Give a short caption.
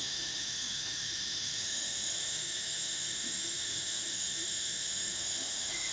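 Cicadas singing in a continuous high-pitched drone, with a lower steady buzz beneath it.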